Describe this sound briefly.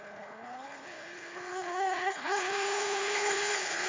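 Nitro Star F4.6 glow engine of a 1/8-scale HPI Nitro Trophy truggy revving up and down over and over as the truck is driven and drifted.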